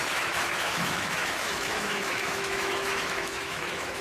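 Audience applauding, a steady mass of clapping that eases off slightly near the end.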